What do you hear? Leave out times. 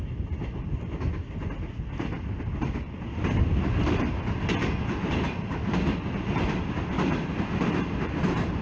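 Subak Kharam Express railcar train running on the rails, heard from an open coach window: a steady rumble with clickety-clack of the wheels.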